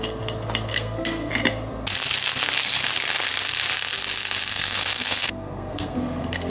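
Breadcrumb crust of fried cabbage rolls crunching and crackling in sharp little clicks as a wooden spatula presses into them. From about two seconds in, the rolls sizzle loudly frying in oil in a pan, which cuts off abruptly after about three and a half seconds, leaving a few light crunches near the end.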